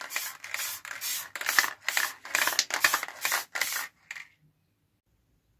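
Aerosol can of varnish in use: a run of short, sharp bursts, about three a second, that stops about four and a half seconds in.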